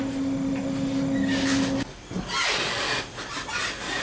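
Workbench handling noise: a sharp click just after the start, then rustling as things are moved about, over a steady hum that cuts off abruptly about halfway through.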